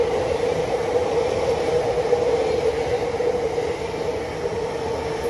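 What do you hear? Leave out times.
JR Chuo Line rapid commuter trains (E233 series) running past on the tracks: a continuous running noise of wheels and motors with a steady hum.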